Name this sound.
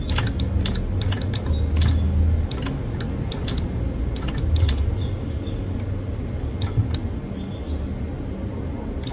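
computer keyboard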